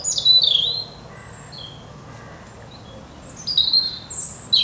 Aubevoye, France - Blackbird
A blackbird is singing in the woods, near the Seine river bank.